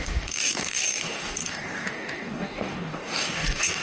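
Spinning reel being cranked to bring in a hooked trout, a fast metallic clicking and rattling in two spells, the second near the end.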